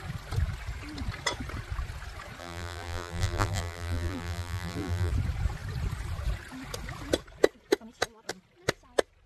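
Water trickling and flowing, with a few scattered clicks. About seven seconds in, the water sound cuts out and a steady run of sharp knocks begins, about three a second.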